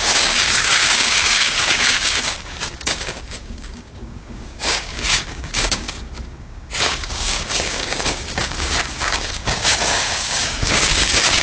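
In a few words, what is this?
pencil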